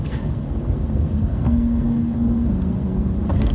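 Steady low road and engine rumble heard from inside a moving car's cabin, with a faint held drone in the middle.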